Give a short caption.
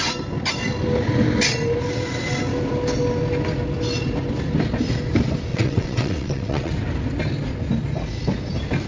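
Train wheels running on the rails, heard from the open door of a moving coach: a steady rumble with irregular clattering knocks over rail joints and points.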